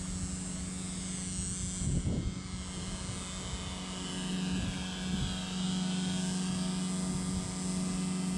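Shrimp-pond paddlewheel aerators running: a steady motor hum over a hiss of churned water. A brief knock of handling about two seconds in.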